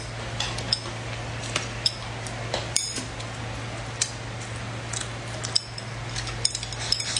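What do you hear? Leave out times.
Chopsticks clicking and scraping against a ceramic plate, many short sharp clicks at irregular intervals over a steady low hum.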